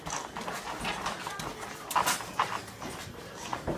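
A boxer's footwork on the ring canvas while shadowboxing: quick, irregular taps and shuffles of sneakers, the sharpest about halfway through.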